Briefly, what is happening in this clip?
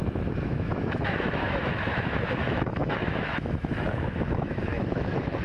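Boeing 737 jet engines running at taxi power as the airliner rolls past, heard through heavy wind buffeting on the microphone.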